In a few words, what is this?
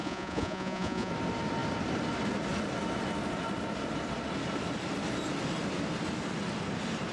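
train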